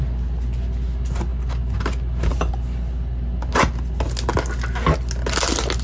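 A trading card pack's foil wrapper being torn open and crinkled by hand. A few light rustles and clicks come first, then a sharp rip about three and a half seconds in, followed by dense crinkling near the end.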